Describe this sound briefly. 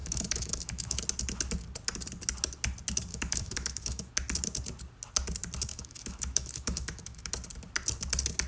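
Continuous typing on an Apple keyboard.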